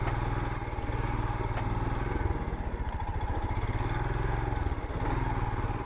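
Motorcycle engine running under way on a rough, damaged off-road trail.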